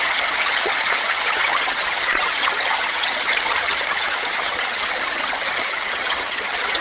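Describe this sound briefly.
Steady rush of running water, like a stream or channel flowing.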